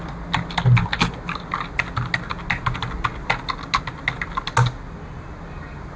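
Typing on a computer keyboard: a quick run of key clicks for about four seconds, typing out a short command, ending with one louder keystroke as Enter is pressed.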